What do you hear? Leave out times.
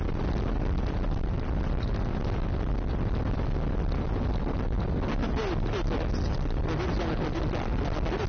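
Loud, steady wind rush on the microphone of a moving motorcycle, with the bike's engine note rising and falling faintly underneath.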